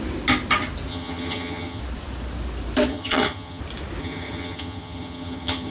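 A few sharp taps and clicks as card and tools are handled on a craft table, the loudest a pair of taps about midway through, over a low steady hum.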